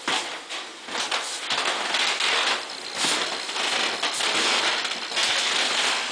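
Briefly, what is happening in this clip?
Shuffling footsteps, clothing rustle and small knocks as several people move about a room.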